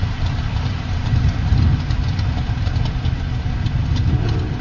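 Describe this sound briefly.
Daimler-Benz DB605 inverted V12 of a Messerschmitt Bf109G-2, heard from the cockpit, running at low power through the landing and the rollout on the ground.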